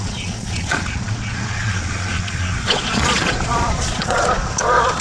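Low steady hum from the fishing boat's motor, stopping about three seconds in, with a single click near one second; a faint, soft voice follows.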